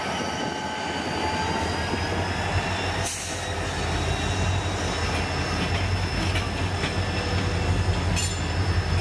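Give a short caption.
Norfolk Southern six-axle diesel locomotives moving slowly: a steady low diesel engine drone, with the wheels squealing in several high, wavering tones.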